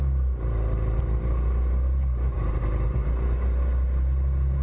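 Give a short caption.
Kawasaki KMX 140 dirt bike engine running under way.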